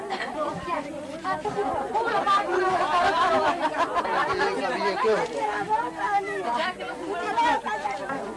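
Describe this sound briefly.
Many people talking at once, their voices overlapping in a loud, continuous chatter.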